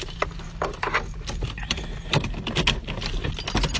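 Scattered clicks and rustles of a phone being handled and moved about inside a car, over a steady low rumble.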